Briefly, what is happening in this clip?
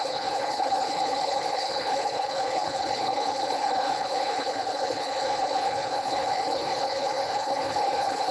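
Milling machine running a right-angle head, taking a boring cut inside the smoke box tube of a model steam locomotive boiler: a steady, even whine with several held tones.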